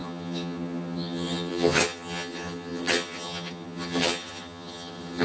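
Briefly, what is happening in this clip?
A pumpkin being smashed by a series of sharp blows.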